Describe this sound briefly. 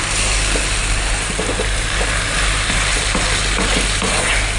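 Yogurt-and-chilli-marinated mutton frying with onions in ghee in a non-stick kadai: a steady sizzle, with a wooden spatula scraping and knocking against the pan in irregular strokes as the meat is stirred.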